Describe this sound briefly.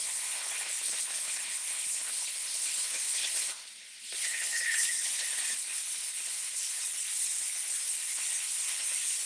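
Plasma cutter cutting through a metal seat bracket: a steady hiss from the torch.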